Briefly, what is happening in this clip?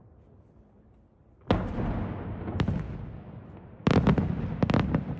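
Aerial firework shells bursting overhead: after a quiet start, about a dozen loud bangs, mostly in pairs, each fading away in a long echo.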